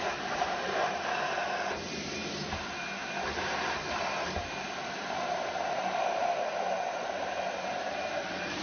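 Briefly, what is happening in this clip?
Wet/dry shop vacuum, filter removed, running with its hose in a shower drain pipe, sucking out standing water and a hair-and-soap clog.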